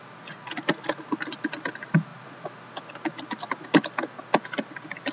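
Typing on a computer keyboard: quick, irregular runs of key clicks, broken by a short pause a little over one and a half seconds in.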